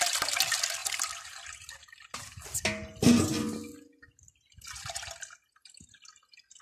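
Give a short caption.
Liquid from fermented banana fruit and peels poured from a large aluminium basin through a cloth sieve into a bucket.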